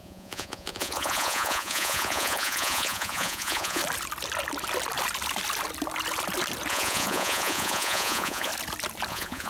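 Pond water splashing and sloshing as a mud-covered toy gun is swished and scrubbed in it by hand: many quick irregular splashes, starting about half a second in.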